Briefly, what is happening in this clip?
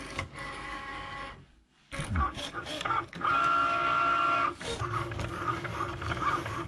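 Cricut Maker cutting machine at work.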